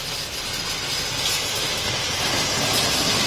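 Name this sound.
snowplow truck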